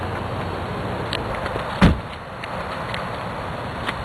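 A single sharp thump about two seconds in, over a steady background hiss.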